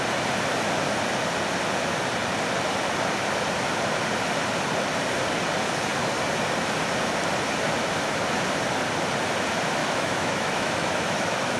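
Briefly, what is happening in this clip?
Wide river waterfall and rapids, white water rushing over a rock ledge in a steady, unbroken noise.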